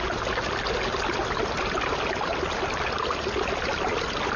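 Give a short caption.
Steady running water, trickling with many small splashes.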